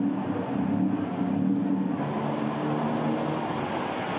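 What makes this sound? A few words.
vehicle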